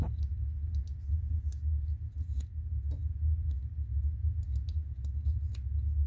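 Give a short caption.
Hands handling thin wires and electrical tape at a small plastic plug connector, making frequent small clicks and crinkles. A steady low rumble runs underneath.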